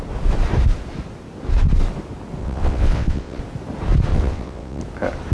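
Repeated low whooshes of air and clothing rubbing on the body-worn microphone as an arm swings through a wave motion, roughly one a second.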